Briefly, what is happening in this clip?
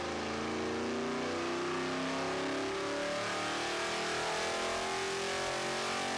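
V8 car on a chassis dyno making a full-throttle pull with its exhaust cutouts open.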